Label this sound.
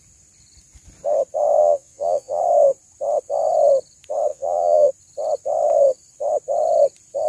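dove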